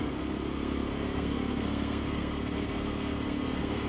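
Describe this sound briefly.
Dirt bike engine running steadily as the bike is ridden along at low speed.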